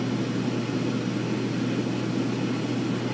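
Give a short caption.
Steady engine drone and airflow noise heard inside the passenger cabin of a small airliner climbing after take-off, a constant low hum under a dense rushing noise.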